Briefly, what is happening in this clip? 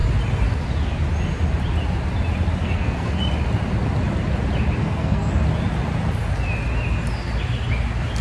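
Steady rush of a shallow river flowing over rocks, with a low rumble under it and scattered short bird chirps.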